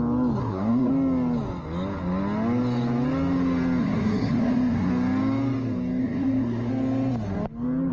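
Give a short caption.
Snowmobile engine revving up and dropping back over and over as the throttle is worked.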